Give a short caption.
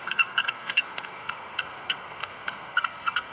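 Penguins calling.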